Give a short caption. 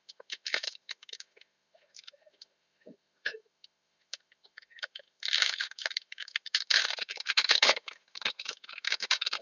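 Yu-Gi-Oh! foil booster pack being handled and torn open: scattered clicks and rustles of packaging.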